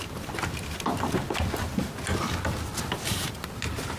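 Irregular light clicks and taps, the sharpest about two seconds in, from a hose being fished by hand between the plastic intake parts in an engine bay.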